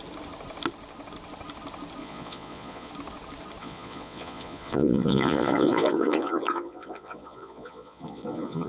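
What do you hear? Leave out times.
Underwater ambience: a steady low hiss with scattered faint clicks.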